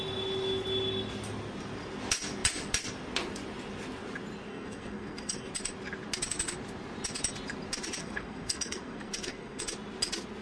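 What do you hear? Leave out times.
Runs of sharp taps and clicks, hard tools and bits of broken mortar knocking, as old mortar and debris are chipped and picked out of a floor-drain opening in a tiled floor, over a low steady hum.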